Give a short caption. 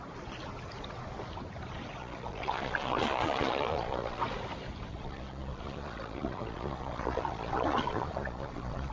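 Small sea waves lapping and sloshing against the boulders of a rock breakwater.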